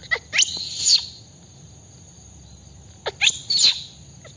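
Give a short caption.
Baby macaque crying: short, high-pitched pitched cries in quick runs of three to five, mixed with sharp shrill squeals, coming again and again with short pauses between.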